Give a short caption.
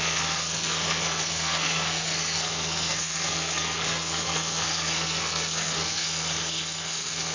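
Compressed air from an air compressor blasting into a PC case: a loud, steady hiss.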